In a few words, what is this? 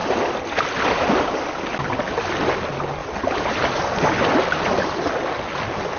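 waves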